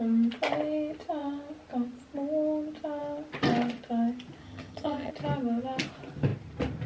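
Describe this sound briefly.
A woman's voice singing a tune without words, in short held notes that step up and down.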